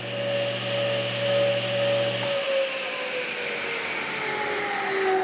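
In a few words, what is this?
table saw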